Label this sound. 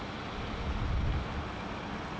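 car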